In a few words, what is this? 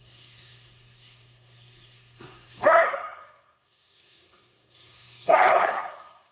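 dog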